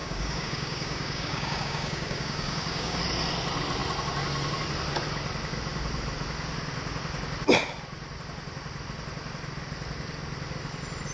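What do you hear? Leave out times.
Gilera Runner SP scooter engine idling steadily while stopped.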